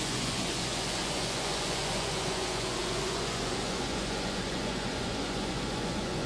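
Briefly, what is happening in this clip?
Car wash machinery running: a steady rushing hiss.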